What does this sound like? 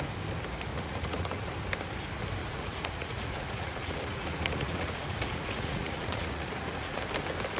Soundscapes > Nature
Light Rain turning into Rainstorm
It startet to rain and i began to record it from my balcony. The rain turned into a full Rainstorm with hail and thunder
weather, thunder, storm, wind, nature, field-recording, lightning, hail, thunderstorm, rain